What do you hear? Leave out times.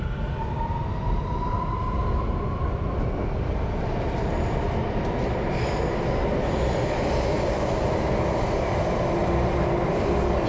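Singapore MRT train pulling away from a station, heard from inside the carriage.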